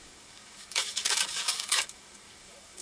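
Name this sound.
handling objects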